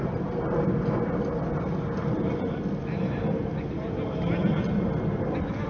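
Indistinct distant voices over a steady low background rumble outdoors.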